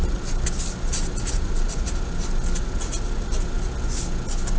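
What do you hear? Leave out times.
Marker pen writing on paper: a run of short, quick scratching strokes as a line of handwriting is put down, over a faint steady electrical hum.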